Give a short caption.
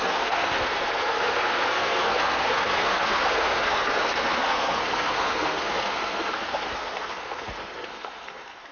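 Running water splashing steadily.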